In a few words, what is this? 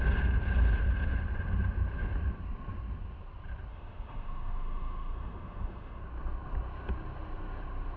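motorcycle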